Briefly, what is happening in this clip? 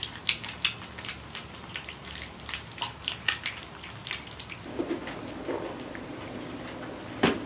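Kittens eating wet cat food from a stainless steel bowl.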